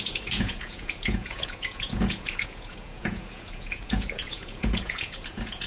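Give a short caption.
A hand kneading and squeezing pieces of pork in a wet marinade of oil, water, starch and dark soy sauce in a bowl: irregular wet squelching and squishing.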